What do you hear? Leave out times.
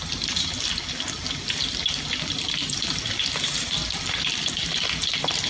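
Chicken pieces deep-frying in hot oil in a wok: a steady, dense crackling sizzle full of small pops.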